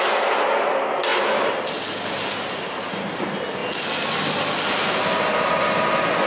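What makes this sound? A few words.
welding torch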